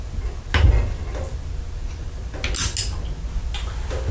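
Metal clicks and knocks as a Seb NEO X front rifle rest is handled and its lever and knob adjusted, with several separate clacks, the sharpest nearly three seconds in.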